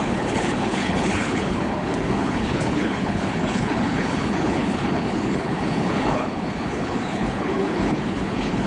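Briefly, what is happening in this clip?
Empty open-top coal hopper cars of a BNSF freight train rolling past at a steady speed, a continuous rumble with wheels clattering on the rails.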